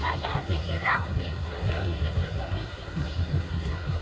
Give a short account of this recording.
On January 28th, 2017 began the Chinese New Year, the year of the Rooster. Which is always celebrated in The Hague's Chinatown. Binaural Recording